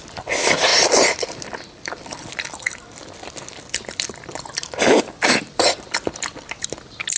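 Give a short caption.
Close-miked eating of chili-sauced salmon head.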